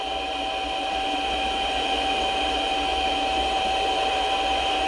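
Mini lathe running, its motor and drive giving a steady two-tone whine over a hiss, while a spring-mounted form tool keeps taking a light cut on a 1018 steel rod with the cross feed untouched. The tool cuts on its own because of spring in the holder or the setup. The sound grows slightly louder over the first couple of seconds.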